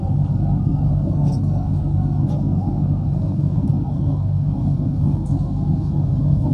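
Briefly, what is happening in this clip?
Passenger train running, heard from inside the carriage: a steady low rumble.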